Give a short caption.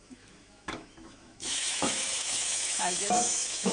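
Cooked dal and vegetables hitting a hot tadka of fried curry leaves and drumstick leaves.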